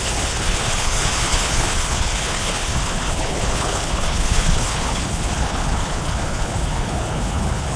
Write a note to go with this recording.
Strong wind blowing into young bamboo trees, a few birds, and some human sounds in rural Japan on New Year's Day, 2015.